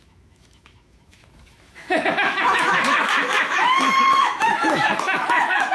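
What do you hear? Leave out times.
A quiet room.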